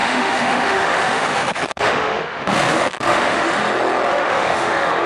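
Drag-race car's engine accelerating hard at full throttle down the strip. The note cuts out sharply twice, about two and three seconds in, and climbs again after each break, as at gear changes.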